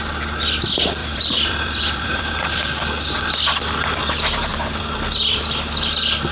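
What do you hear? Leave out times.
A puppy chewing and nosing an empty plastic water bottle on grass: irregular crinkles and crackles of the thin plastic, with a few hollow knocks as the bottle is pushed about.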